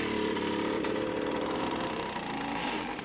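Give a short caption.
Motor scooter engines running as the scooters pull away and ride past, the engine note dipping and rising with the throttle.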